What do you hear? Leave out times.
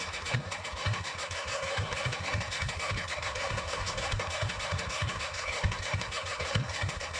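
Small generator set's engine running on a test run right after being started, with a fast, even beat.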